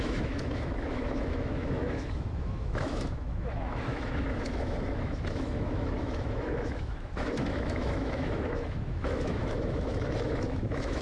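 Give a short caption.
Mountain bike ridden fast down a dirt freeride trail.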